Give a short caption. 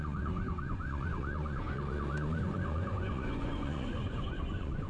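Police motorcycle siren on a fast warbling yelp, over the low rumble of the motorcycle's engine and wind during a pursuit.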